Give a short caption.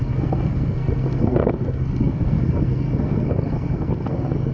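Small motorcycle engine running at a steady cruising speed, a constant low drone, with wind buffeting the microphone.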